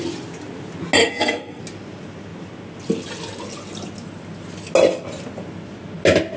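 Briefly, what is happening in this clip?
Warm water and cream sloshing and pouring as a bowl and a steel pot are rinsed out into a clay pot, ready for churning. Three sharp clinks of the pots and bowl knocking together.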